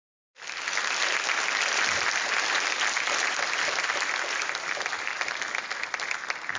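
Audience applauding, a dense patter of many hands clapping. It starts about half a second in and slowly dies away near the end, welcoming a speaker onto the stage.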